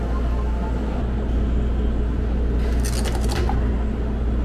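Steady low hum, with a brief crinkling rattle of a thin plastic cup being handled and pressed up to the beer dispenser's nozzle about three seconds in.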